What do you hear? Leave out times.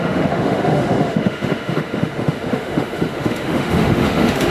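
MBTA commuter train coaches rolling past close by, steel wheels clicking over rail joints as the train pulls away.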